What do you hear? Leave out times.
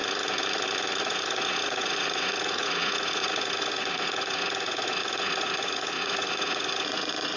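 Reds XR21 .21 nitro engine running steadily at idle during its break-in, a fast, even mechanical buzz.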